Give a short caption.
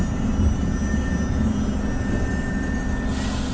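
LRT-1 light rail train running with a steady low rumble, with brief patches of hiss.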